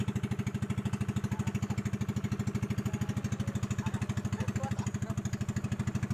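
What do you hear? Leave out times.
Engine of a motorized outrigger boat running steadily at cruising speed, with a fast, even chugging beat that holds throughout.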